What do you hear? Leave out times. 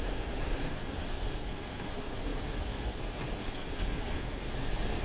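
Steady flight-deck noise inside a C-17 Globemaster III in low-level flight: a continuous, even rush of engine and airflow noise with faint steady tones.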